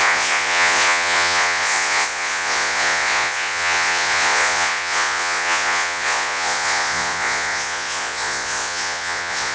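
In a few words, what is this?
applause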